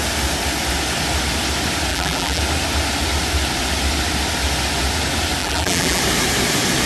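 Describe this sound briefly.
Small mountain waterfall and stream rushing over rocks into a pool.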